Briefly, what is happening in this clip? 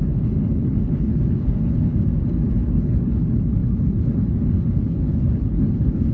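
Steady low rumble of an airliner's jet engines, heard from inside the passenger cabin.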